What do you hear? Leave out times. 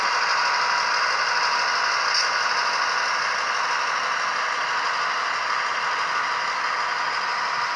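HO-scale model EMD GP38 diesel locomotives with Soundtraxx Tsunami sound decoders: the decoder's simulated diesel engine running, played through a small onboard speaker with no bass, together with the model's wheels rattling along the track.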